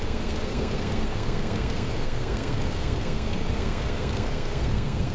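Steady rushing of water flowing out of a small hydroelectric plant's turbines, an even hiss without breaks.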